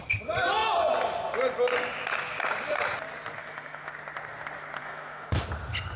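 Table tennis ball knocks as a rally ends, then a loud shout with a sliding pitch from a player who has won the point. Four sharp celluloid-ball knocks follow about a third of a second apart, and one louder knock comes near the end.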